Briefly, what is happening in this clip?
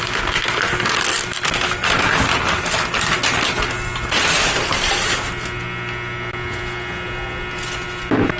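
Plastic shopping bag crinkling and rustling as groceries are unpacked, with a few sharp plastic clicks and knocks from handling a plastic pitcher and its lid, over a steady low hum.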